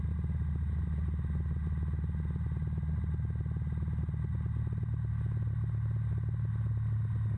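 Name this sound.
aircraft engine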